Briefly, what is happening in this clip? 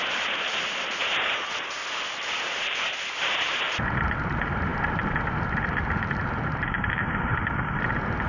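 Motorcycle riding noise: wind rushing over the helmet-mounted microphone, with the engine running underneath.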